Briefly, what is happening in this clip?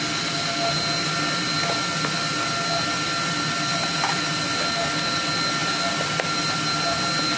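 Steady blowing hiss with a constant high whine, typical of the vacuum hold-down blower under a CNC oscillating knife cutter's table running at idle. A few faint clicks come from corrugated cardboard being folded by hand.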